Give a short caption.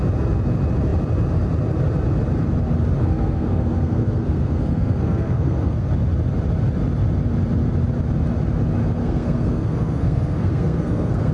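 Steady cabin noise inside an Airbus A320-214 in flight: a loud, even roar of its CFM56 engines and the airflow, with a faint low hum.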